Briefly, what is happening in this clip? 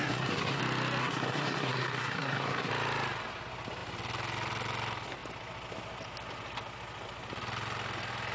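ATV on Tiger Trax rubber track conversions, its engine revving under load as it climbs a steep snow pile.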